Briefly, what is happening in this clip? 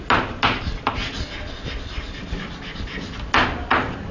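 Chalk writing on a chalkboard: irregular sharp taps as the chalk strikes the board, with short scratchy strokes between them.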